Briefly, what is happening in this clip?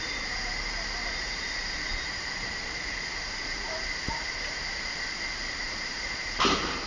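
Freight train of tank wagons at very slow speed or standing.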